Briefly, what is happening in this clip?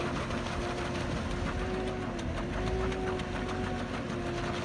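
Sherp amphibious ATV's diesel engine running steadily with a whining tone whose pitch repeatedly dips and recovers as the throttle and load change while the vehicle pushes through broken lake ice. A few sharp cracks stand out.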